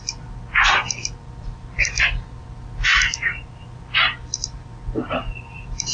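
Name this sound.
computer mouse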